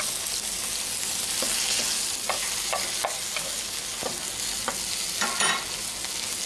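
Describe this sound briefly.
Beef steak sizzling steadily in hot fat in a frying pan over medium-low heat while being basted with a spoon.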